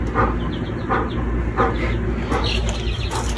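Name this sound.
chick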